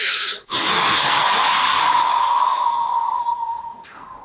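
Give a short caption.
Airy, hissing breath sounds close to the microphone: a short burst.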